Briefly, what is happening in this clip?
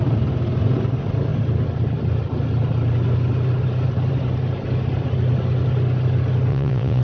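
John Deere tractor's diesel engine running steadily as the tractor drives along, heard from the driver's seat.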